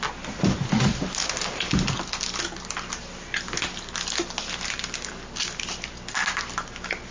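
Crinkling and clicking from objects being handled: an irregular run of small crackles and taps.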